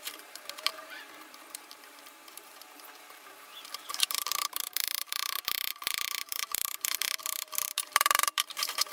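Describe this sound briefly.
A plaster mold being broken apart and scraped away by hand and with a wooden stick to free a silicone casting.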